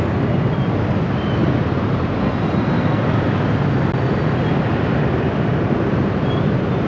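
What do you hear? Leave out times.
Dense motorbike and car traffic in slow congestion, heard from a moving motorbike: a steady drone of engines and road noise.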